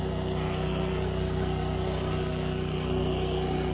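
A steady low hum from an engine running at an unchanging speed, one constant pitch throughout.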